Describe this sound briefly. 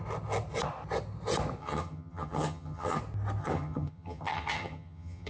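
Knife chopping carrots on a wooden cutting board.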